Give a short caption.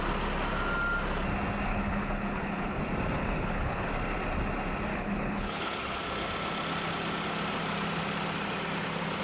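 Gehl telehandler's diesel engine running steadily under load.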